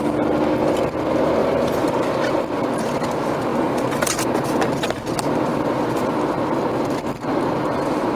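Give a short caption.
Road and engine noise inside a moving car at motorway speed: a steady rush with a hum whose pitch drifts slightly up and down as the speed changes. There are a few brief sharp clicks.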